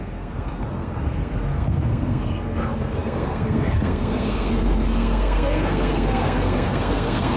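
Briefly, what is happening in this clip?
Street ambience: a steady traffic hum with indistinct voices.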